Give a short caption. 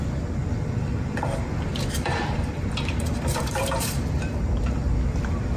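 A few scattered light clinks and knocks of a cooking pot and kitchen utensils.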